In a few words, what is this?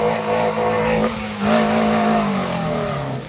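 car engine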